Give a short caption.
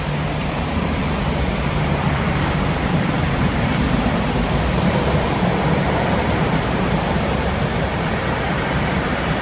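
Torrential rain pouring down and muddy floodwater rushing across a road, a loud, steady hiss with no break.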